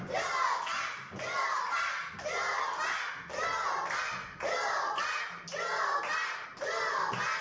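Children's voices chanting in a steady rhythm, about one call a second, with thumps and taps of cards being pressed onto a whiteboard.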